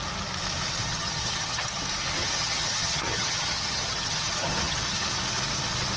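Sliced onions and ginger-garlic paste sizzling steadily in hot oil in a metal pot while being fried, with a few short clicks as the metal slotted spatula stirs against the pot.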